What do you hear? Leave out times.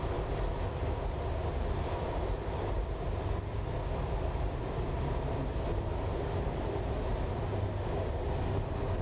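Train running along the track, heard from on board: a steady rumble of wheels on rails.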